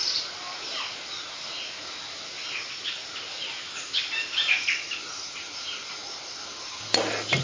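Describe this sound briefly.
Wooden spatula stirring dry-roasting seeds in an iron wok, faint, with birds chirping in the background.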